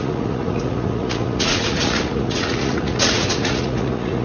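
Dried chiles being set down on aluminium foil by hand: several short, light crinkles and dry rustles, over a faint steady low hum.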